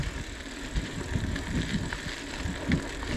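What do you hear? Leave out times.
Wind rumbling on an action camera's microphone while riding a mountain bike on a dirt road, with tyre noise and small rattles and ticks from the bike.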